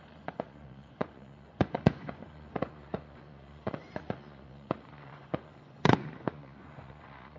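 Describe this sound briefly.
Aerial fireworks shells bursting in a string of sharp bangs at irregular intervals.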